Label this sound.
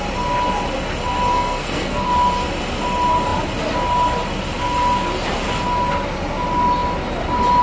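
backup alarm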